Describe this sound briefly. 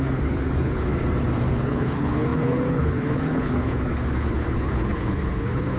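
Ski-Doo Renegade 850's two-stroke twin engine running under way, its pitch rising and falling again and again as the throttle is worked. It is a new crate engine being broken in.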